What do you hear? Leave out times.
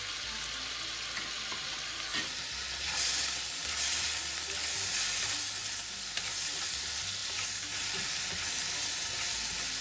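Chicken thigh pieces sizzling in hot oil in a nonstick wok while a spatula stirs and scrapes them with garlic, ginger, onion and tomato, with frequent small clicks of the spatula against the pan. The sizzle changes abruptly a few times where stretches are cut together.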